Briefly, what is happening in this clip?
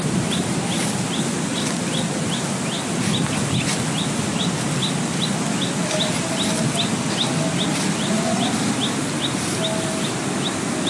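Outdoor ambience.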